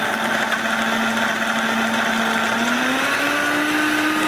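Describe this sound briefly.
Royal Prestige Power Blender's 1500-watt motor blending soaked almonds and water into almond milk.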